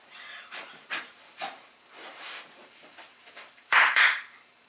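Someone blowing out candles: a series of short breathy puffs, then two much louder puffs about four seconds in.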